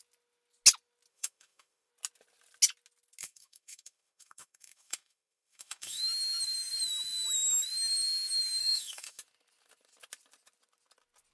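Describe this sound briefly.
Wood pieces clacking and tapping on a workbench as they are handled, two of the clicks sharp and loud.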